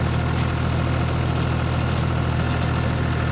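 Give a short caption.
Fiat 500 Special tractor's diesel engine running steadily under load, driving a rotary tiller through the power take-off.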